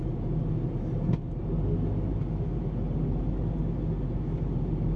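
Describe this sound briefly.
Tractor engine running steadily under load, heard from inside the cab as a constant low drone.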